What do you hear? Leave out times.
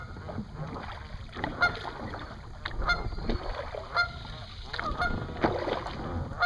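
A flock of Canada geese honking over and over in many short calls, the alarm calling of geese on alert at an approaching kayak.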